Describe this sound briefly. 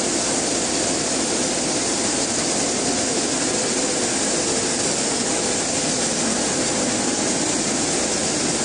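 A ⌀70 LDPE blown film extruder line running: a loud, steady machine noise with an airy rush and a faint steady hum, holding even throughout.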